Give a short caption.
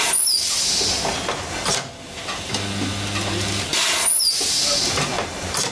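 Resistance spot welder with long copper electrode arms welding the car's sill and floor panels together.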